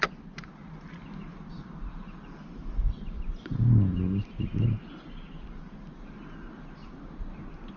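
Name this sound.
fishing rod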